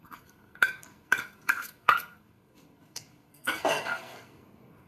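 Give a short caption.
A steel spoon clinks against steel bowls several times, sharp metallic taps with a short ring, as shredded cabbage is knocked out into a bowl of ground chana dal batter.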